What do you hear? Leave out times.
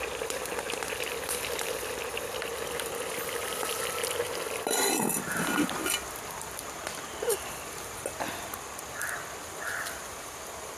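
A crackling wood fire under a clay pot of jackfruit seeds simmering in water: a steady hiss with scattered small pops and clicks.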